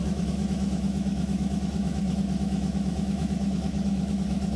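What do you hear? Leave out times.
Ford Gen 2 Coyote 5.0 V8 idling steadily just after a cold start on a MoTeC M1 engine computer, running smoothly without stumbling.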